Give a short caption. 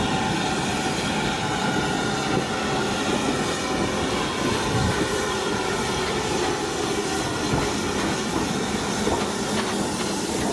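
Steam tank locomotive and its train drawing closer and passing, with a steady hiss of steam and wheels clicking over the rail joints.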